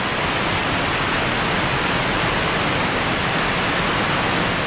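Wind blowing across the microphone: a steady rushing noise.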